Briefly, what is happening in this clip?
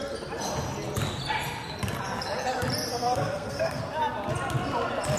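A basketball bouncing on a hardwood gym floor during play, among players' and spectators' voices echoing in a large sports hall.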